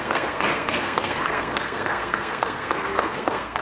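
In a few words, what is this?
applause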